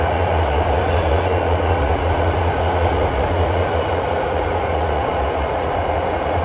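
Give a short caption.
Two Illinois Central diesel-electric locomotives running at close range, with a constant low engine drone and a steady higher whine over it.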